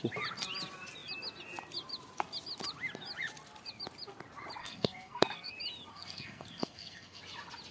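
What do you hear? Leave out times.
Poultry calling: small chicks peeping high and fast.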